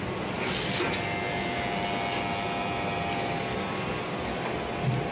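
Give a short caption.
Corded electric pet hair clipper running with a steady buzz while shaving a dog's matted coat.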